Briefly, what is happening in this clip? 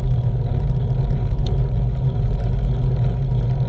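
Steady wind rumble buffeting a bike-mounted action camera's microphone, mixed with tyre and road noise, while cycling at about 15 to 19 mph.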